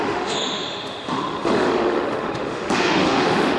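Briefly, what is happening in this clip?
Tennis rally.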